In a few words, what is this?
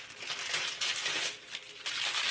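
plastic packet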